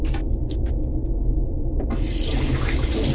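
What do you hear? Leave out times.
Kitchen faucet running in a stream over hands being washed at the sink.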